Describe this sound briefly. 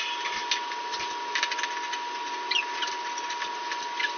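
Light metallic clicks and clinks of chrome wire shelving posts, clips and shelves being handled and fitted together, scattered irregularly. A faint steady tone sounds under them for most of the time.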